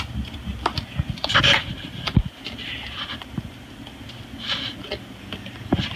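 Moluccan cockatoo chewing and shredding a sugarcane stalk with its beak: irregular crunches, scrapes and clicks of the fibrous cane, with one sharp click about two and a half seconds in.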